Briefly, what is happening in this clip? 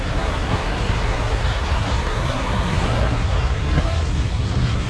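Wind buffeting the microphone of a GoPro Hero 9 action camera on a moving bicycle: a steady low rumble with a hiss over it.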